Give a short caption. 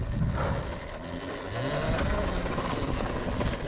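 RFN electric dirt bike ridden over a rough, rocky trail: continuous rumble and rattle from the bike and tyres, with frequent knocks as it hits rocks.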